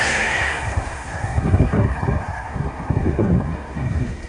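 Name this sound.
train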